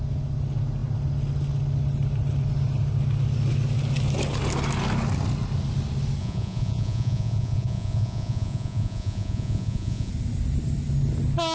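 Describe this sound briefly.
Diesel locomotive hauling a coal train, approaching.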